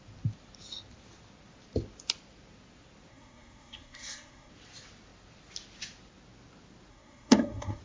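A few light knocks and clicks of a sheet-metal baking tray being handled. Near the end the tray is set down on a wire cooling rack with a short double clatter, the loudest sound.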